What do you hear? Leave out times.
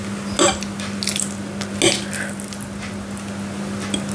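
Metal fork clinking on a glass plate and stirring through soft cooked instant noodles.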